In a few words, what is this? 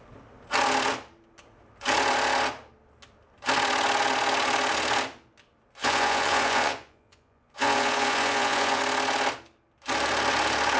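impact driver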